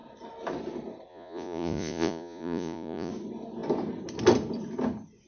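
Manual ratchet pipe die stock being backed off a freshly threaded 1/2-inch iron pipe: metal scraping of the dies on the thread and clicking of the ratchet handle, with sharper knocks about two and four seconds in.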